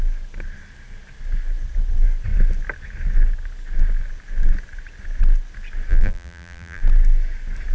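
Snowmobile ride noise: an uneven low rumble with irregular thumps and knocks, over a steady high whine.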